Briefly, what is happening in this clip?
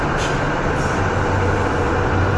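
MTR M-train electric multiple unit running.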